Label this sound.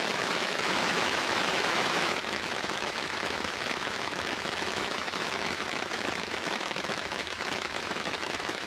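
rain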